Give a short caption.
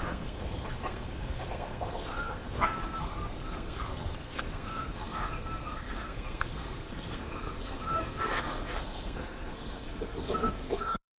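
Birds calling in the background: many short, repeated calls scattered throughout, over a low steady background hiss.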